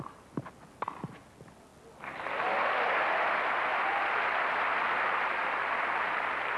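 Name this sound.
tennis ball, applause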